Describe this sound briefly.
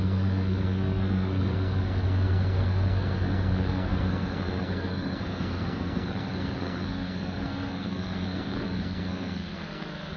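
Multirotor drone's electric motors and propellers in flight, a loud steady hum heard close up through the camera mounted on the aircraft.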